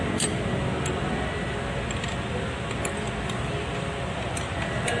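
Light metal clicks and taps as a steel rod is handled against the open Kubota B6001 transmission case during reassembly, with one sharper click about half a second in and a few faint ticks after.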